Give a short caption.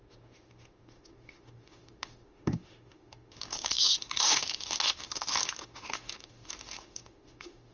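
Hockey card pack wrappers being torn open and crinkled, in three bouts of crackling, with a couple of single knocks between.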